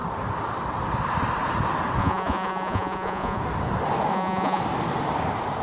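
Steady tyre and engine noise of fast motorway traffic passing below, swelling gently as cars go by, with wind buffeting the microphone.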